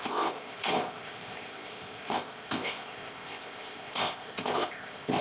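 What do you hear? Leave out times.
A slotted metal spatula scraping and clacking against a non-stick kadai in quick, irregular strokes as it stirs grated coconut and dried red chillies being lightly fried, with a faint sizzle between strokes.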